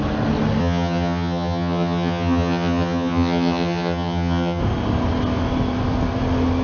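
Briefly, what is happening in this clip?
V8 race car engine heard from inside the cabin, running hard at high revs.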